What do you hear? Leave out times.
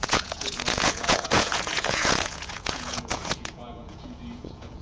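Foil trading-card pack wrappers crinkling and cards being handled.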